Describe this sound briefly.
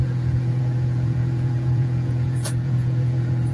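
Boeing 787 jet engines at takeoff power, heard inside the cabin during liftoff and the first climb.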